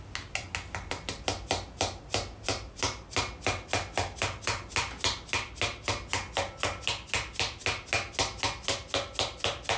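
Soft-faced mallet tapping over and over on the centre of a front brake rotor's hub, about four light blows a second, each a sharp click.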